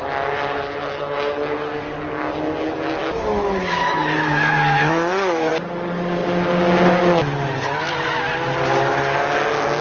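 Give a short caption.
Race-prepared Scion tCs' four-cylinder engines revving hard, their pitch rising and falling again and again through acceleration and gear changes as the cars race past. The sound changes abruptly a few times.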